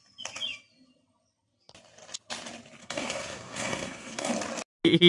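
Inline skate wheels rolling on a rough asphalt road: an even, gritty rolling noise starting about two seconds in. Near the end a loud pitched sound cuts in abruptly.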